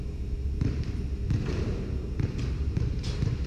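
Volleyballs being hit and bouncing on a wooden gym floor: several irregular thuds in a large indoor hall.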